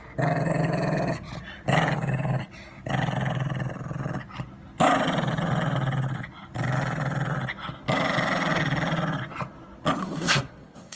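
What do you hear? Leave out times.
Small long-haired dog growling angrily while its hair is combed.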